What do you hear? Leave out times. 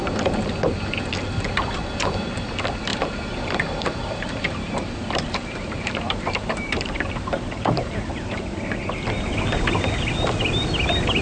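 Water lapping and slapping against the hull of a small boat under sail, in irregular small splashes and knocks.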